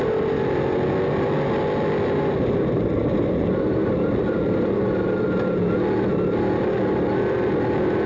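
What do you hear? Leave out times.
Crate modified race car's crate V8 engine at racing speed, heard from the cockpit.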